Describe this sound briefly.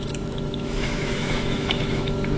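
A person chewing a mouthful of soft cheesy grits and fried crappie fillet, with small wet mouth clicks. A steady faint hum runs underneath.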